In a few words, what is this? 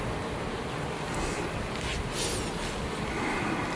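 wind, wire nut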